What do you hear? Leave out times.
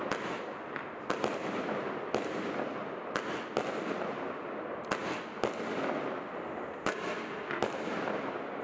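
Standard Fireworks 'Andromeda' firework cake firing its shots in sequence.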